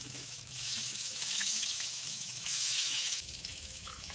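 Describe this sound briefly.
Breaded fish frying in hot oil, a steady sizzle and crackle.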